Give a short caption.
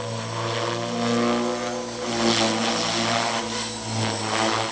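Align T-Rex 450 SE electric RC helicopter in flight: the brushless motor and spinning rotors make a steady high whine and buzz. The pitch sweeps up and down repeatedly as the helicopter manoeuvres.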